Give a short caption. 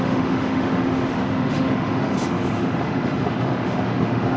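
Steady open-air background noise with a constant low hum and a few faint clicks.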